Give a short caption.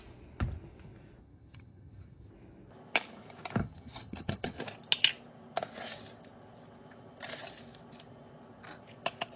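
Ceramic mug and metal spoon on a tiled kitchen counter: scattered clinks, taps and scrapes as malted-milk drink powder is spooned from a jar into the mug.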